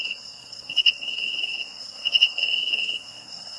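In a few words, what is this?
cricket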